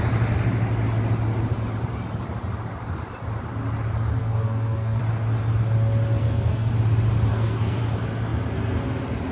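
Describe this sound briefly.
Road traffic: cars passing on a street, their engine and tyre noise swelling and fading a few times, over a steady low hum.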